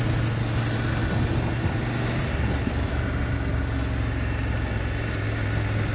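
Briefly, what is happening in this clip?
BMW GS motorcycle engine running steadily on the move: a steady low hum under an even rushing noise, with no let-up.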